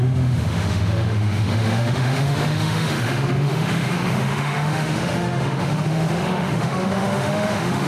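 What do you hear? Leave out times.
Engines of several stock cars racing on a dirt track, many running at once, their pitch rising and falling as the drivers rev and back off.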